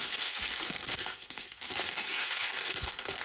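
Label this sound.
plastic packaging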